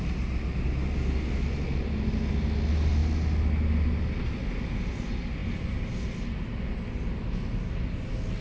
Albion St, Los Angeles, CA, USA - Construction of Albion Riverside Park
Morning construction sounds during the final construction phases of Albion Riverside Park.
Los Angeles County, California, United States of America, July 2018